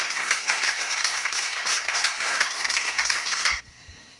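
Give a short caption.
A roomful of people applauding.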